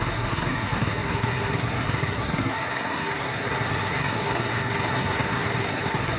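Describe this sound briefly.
Small engine powering a homemade hydraulic well-drilling rig, running steadily while the rig drills through hard clay.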